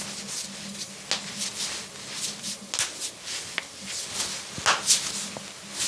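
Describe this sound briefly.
Knuckles cracking close up on a clip-on lapel microphone: a string of sharp, irregular pops, some very loud.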